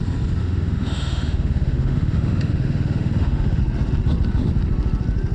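Motorcycle engine running at low speed, its exhaust pulses turning into a slower, more distinct even beat as the bike slows toward idle. There is a brief hiss about half a second in.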